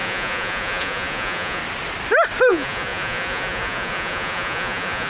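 Steady rush of a waterfall, with two short rising-and-falling calls close together about two seconds in.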